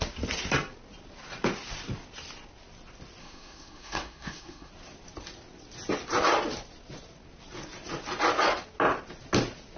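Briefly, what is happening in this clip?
Kitchen knife cutting and scraping through raw beef on a wooden cutting board, trimming the meat in uneven strokes, with a few sharp knocks of the blade against the board.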